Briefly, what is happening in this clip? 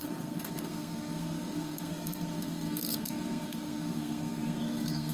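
Light clicks and clacks of hard 3D-printed plastic parts being handled, as iris-valve blades are slipped onto the pins of a printed ring. The clicks are scattered and irregular.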